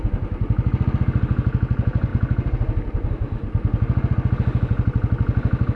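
Royal Enfield Classic 350's single-cylinder engine running at low revs as the bike rolls slowly, with a fast, even pulse.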